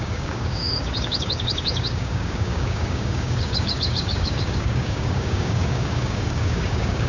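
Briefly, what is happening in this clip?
Steady rain falling.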